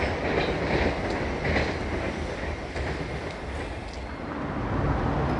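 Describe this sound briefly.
Container wagons of a freight train rolling past at speed, a loud, dense rumble of steel wheels on rail.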